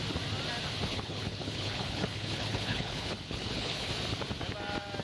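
Motorboat engine running steadily while the boat travels along a canal, with wind buffeting the microphone.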